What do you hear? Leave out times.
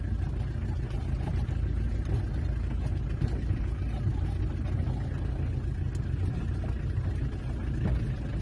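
Peugeot 404 pickup's XD3 four-cylinder diesel engine running under way, heard from inside the cab as a steady low rumble with road noise.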